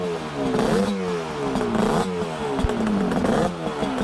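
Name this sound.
motorcycle engine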